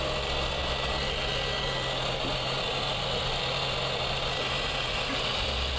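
Cooling fans of a Big Dipper 7R Sharpy moving-head stage light running steadily with a low hum, the fixture powered up for a test after a motherboard repair. The low hum grows stronger about five and a half seconds in.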